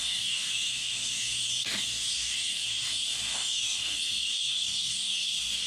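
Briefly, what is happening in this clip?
Steady high-pitched chorus of insects.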